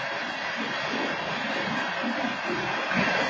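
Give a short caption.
Freight train cars rolling past, heard through a security camera's microphone: a steady rushing rail noise with frequent irregular low knocks from the wheels.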